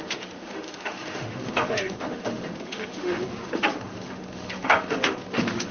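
Fishing reel being cranked to bring in the line, its gears clicking in quick, irregular runs.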